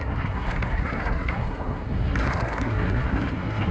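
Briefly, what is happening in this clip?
Mountain bike riding down a rocky dirt trail: wind buffeting on the camera's microphone makes a loud, steady rumble, with crunching tyres and sharp clicks and rattles as the bike rolls over stones.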